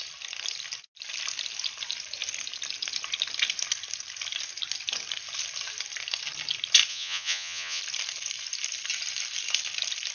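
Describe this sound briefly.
Hot oil sizzling in a non-stick frying pan, with peeled boiled eggs, slit open, frying in it. The steady sizzle breaks off for a moment a few times.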